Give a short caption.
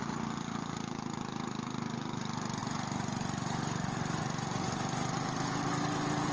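Westwood ride-on garden tractor's engine running steadily while mowing long grass.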